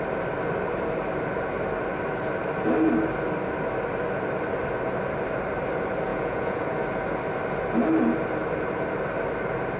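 Fiber laser marking machine running while it marks a ring: a steady whir with faint steady tones, broken twice, about five seconds apart, by a brief low tonal sound.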